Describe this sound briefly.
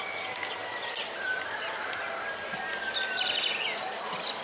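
Outdoor rural ambience with birds calling.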